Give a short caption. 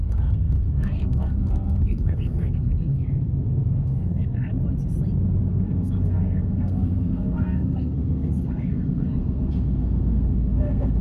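Steady low rumble of road and engine noise inside a moving car's cabin, with a woman's voice heard off and on.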